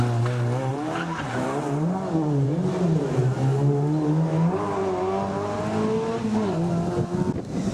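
Škoda Felicia rally car's engine revving hard through a tight chicane. The pitch climbs and drops again and again as the driver lifts and changes gear.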